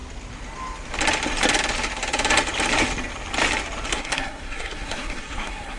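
Bicycle freewheel hub ticking rapidly as the bike coasts, louder from about one to four seconds in.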